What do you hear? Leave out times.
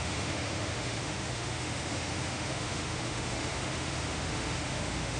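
Heavy rain pouring down onto a flooded paved street, a steady, even hiss.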